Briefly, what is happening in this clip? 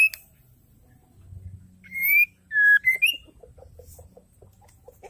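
White-rumped shama singing.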